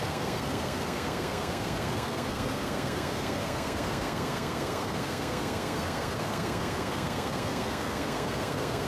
Nanshi River, 烏來區烏來里 - Sound of waterfall
Facing the waterfall, Traffic sound, Birds call
Zoom H2n MS+ XY
New Taipei City, Taiwan, 5 December 2016, ~09:00